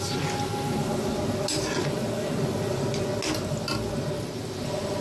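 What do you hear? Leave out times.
Balls of bread dough deep-frying in hot oil, sizzling steadily, while a metal slotted skimmer stirs them and clinks sharply against the pan a few times.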